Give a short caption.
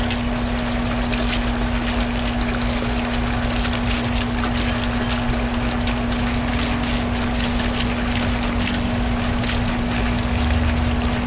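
Small rock pond fountain bubbling and splashing steadily, water spilling and trickling over the stones, with a steady low hum underneath.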